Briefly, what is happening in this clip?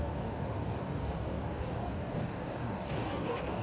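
Mack CH tractor's diesel engine running as the truck pulls slowly away with a loaded lowboy trailer, heard at a distance with people's voices around.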